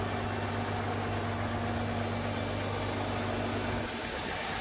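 Large diesel tractor engine idling steadily with a low hum. About four seconds in, the deepest part of the hum drops out and the sound turns rougher and a little quieter.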